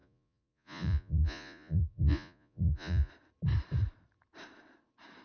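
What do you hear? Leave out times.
A frightened person breathing hard: two long, deep gasping breaths.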